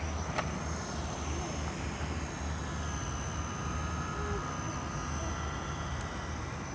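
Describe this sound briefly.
Battery-powered radio-controlled model helicopter in flight: a steady high motor whine that drifts slightly up and down in pitch as the throttle changes, over a low rotor hum.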